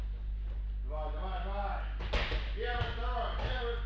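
A sharp slap-like impact about two seconds in, with a smaller knock a moment later, from students drilling wrestling technique on the mats, over voices and a steady low hum.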